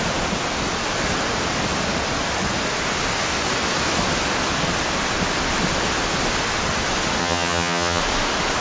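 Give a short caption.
Small ocean waves breaking and washing up the sand, a steady surf hiss, with a low rumble of wind on the microphone.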